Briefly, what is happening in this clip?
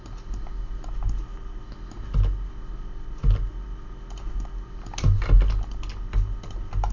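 Computer keyboard keys pressed in irregular short runs and single taps, the way shortcut keys are used while modelling in Blender, each with a dull low knock. A faint steady hum runs underneath.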